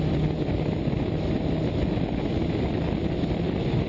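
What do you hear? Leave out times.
Toyota Corolla 1.6 rally car's four-cylinder engine driven hard, largely buried under a loud, steady rush of wind and road noise over an outside-mounted microphone.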